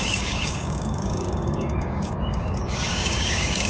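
Outdoor ambience: a steady low background noise, with faint insect buzzing and a few brief bird chirps in the middle.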